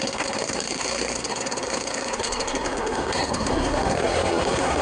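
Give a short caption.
Two-stroke kart engines running close by, a rapid pulsing rattle with a few sharp clicks.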